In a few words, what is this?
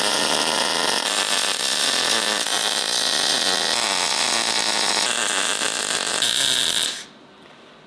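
welder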